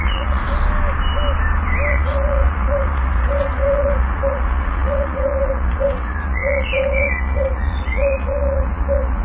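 A dove cooing: the same three-note phrase, a short note, a long one and a short one, repeated about every second and a half, seven times in a row, with small birds chirping faintly now and then higher up.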